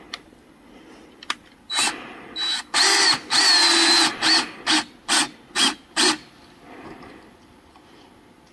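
Cordless drill running in short spurts while tightening a loose electric-fence wire: two brief runs, a longer run of about a second with a wavering whine, then five quick blips about half a second apart.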